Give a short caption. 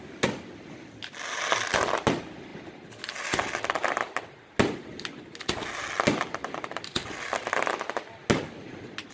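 Fireworks display.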